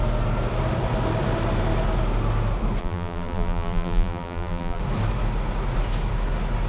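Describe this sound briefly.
Semi truck's diesel engine running at low speed with a steady low hum while the tractor-trailer is maneuvered toward a loading dock.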